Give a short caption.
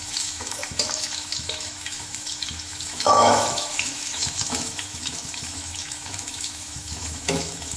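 Batter-coated cauliflower florets deep-frying in hot oil in a kadhai, with steady crackling and spitting.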